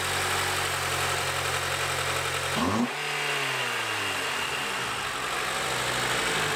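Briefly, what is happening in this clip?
Honda Civic Si 2.4-litre i-VTEC four-cylinder, fitted with an aftermarket cold-air intake, idling steadily.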